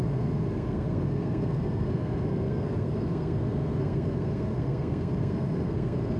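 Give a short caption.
Steady cabin noise of an Airbus A220-100 climbing after takeoff, heard from inside the cabin: the roar of its Pratt & Whitney PW1500G geared turbofan engines and rushing air, with a thin steady hum above it.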